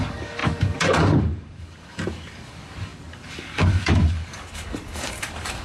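Two heavy door bangs about three seconds apart: a door slammed shut, then a second hard thump against it.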